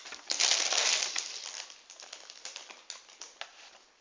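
Clear plastic donut tray being handled: a loud crinkling rustle about half a second in, then a run of light plastic clicks and crackles.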